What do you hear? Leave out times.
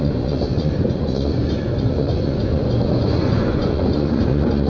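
Double-stack intermodal container train rolling past at close range: a steady rumble of freight car wheels on the rails, with scattered clanks and clacks.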